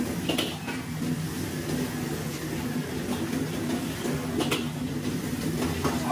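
Steady roar of a restaurant kitchen's gas wok range and its fans, with a wok of broth at the boil. A few short metal clinks from the pots and utensils come about half a second in and about four and a half seconds in.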